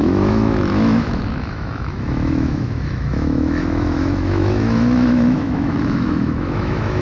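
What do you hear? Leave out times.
Motocross bike engine at race pace, revving up and falling off again and again as the rider accelerates, shifts and brakes. Wind buffets the on-board microphone.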